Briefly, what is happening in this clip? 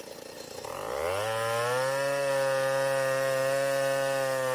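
Stihl 070 chainsaw, a big single-cylinder two-stroke, ripping a log lengthwise at full throttle.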